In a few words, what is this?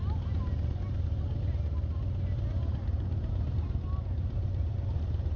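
motorcycle engine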